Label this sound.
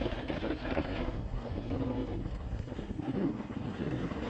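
snowboard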